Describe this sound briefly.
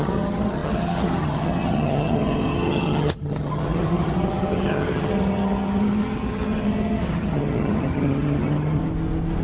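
1990 Volkswagen Jetta's swapped-in 1.8-litre single-cam four-cylinder with a 276 cam, heard from inside the cabin under hard acceleration.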